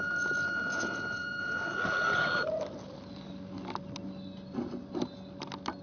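Electric Axial Wraith 1.9 RC rock racer crawling slowly through loose dirt, its motor and gears making a steady high whine over low grinding. The whine cuts off abruptly after about two and a half seconds, leaving a quieter background with a few sharp clicks.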